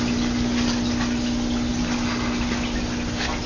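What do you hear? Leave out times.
Wall fountain running: a thin sheet of water falling down its panel and trickling into a pebble-filled basin, steady, over a constant low hum.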